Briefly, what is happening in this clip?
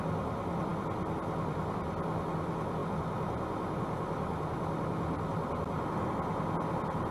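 Truck engine idling steadily while stopped at a light, heard from inside the cab.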